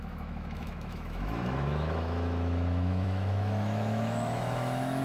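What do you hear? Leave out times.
24-valve Cummins 5.9 L inline-six turbo diesel pulling the pickup hard under acceleration: a steady low engine note.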